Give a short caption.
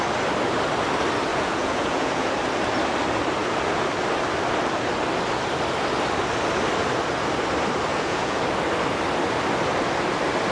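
Shallow, rocky river rushing steadily over rapids: a constant, even wash of moving water.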